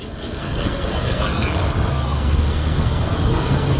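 A nearby motor vehicle's engine running at a low, steady pitch, growing louder over the first second and then holding, over street traffic noise.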